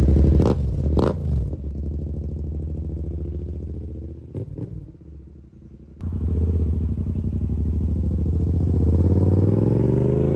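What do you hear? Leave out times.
Yamaha R7's 689 cc parallel-twin engine through a Yoshimura AT2 full titanium exhaust, ridden past in several flybys.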